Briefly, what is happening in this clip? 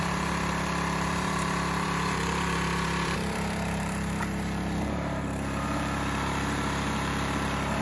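Small gasoline engine of a 22-ton log splitter running steadily, its note changing a few times.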